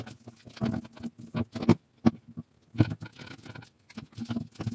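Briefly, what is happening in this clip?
Irregular clicks, knocks and scraping of shelf parts being handled and fitted together: dark pole sections pushed and twisted into place through a wooden shelf board while assembling a corner shelf.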